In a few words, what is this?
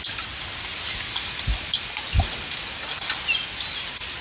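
electric motor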